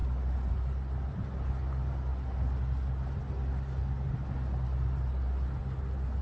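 Outboard motor running steadily at speed, pushing the boat along, a constant low drone with the rush of the wake and wind over it.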